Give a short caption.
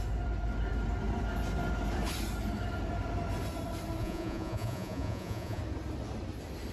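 Freight train passing close by: railcars rolling over the rails with a heavy rumble.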